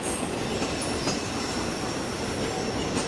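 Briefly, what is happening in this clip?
BNSF intermodal freight train of semi-trailers on flatcars rolling past.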